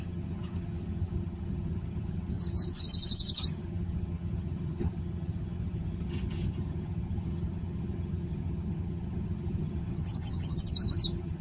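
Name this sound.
songbird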